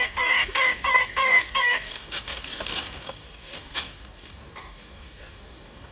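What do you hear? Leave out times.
Red junglefowl clucking.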